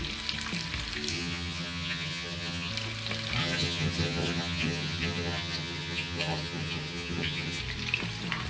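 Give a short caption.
Breadcrumb-coated chicken pieces deep-frying in a pot of hot oil, a steady sizzle full of small crackles and pops.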